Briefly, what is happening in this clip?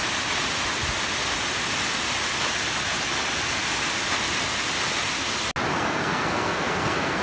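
Steady rushing of a mountain waterfall pouring down a rock face.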